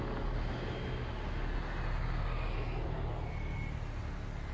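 Steady road-traffic noise, a low rumble of cars passing close by, swelling slightly about two seconds in.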